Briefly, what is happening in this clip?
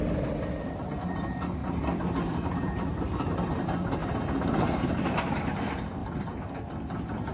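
Komatsu PC240LC hydraulic excavator's diesel engine running under load as its grapple tears into a building's roof and walls, with repeated crashes and clatter of breaking debris.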